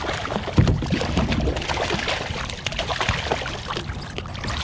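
Hooked coho salmon thrashing and splashing at the water's surface right beside a kayak: a dense run of irregular splashes that starts suddenly and is loudest about a second in.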